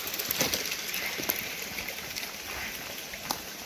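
Water splashing into a fish pond from a hose or inflow line: a steady hiss with small crackling drips, growing a little fainter.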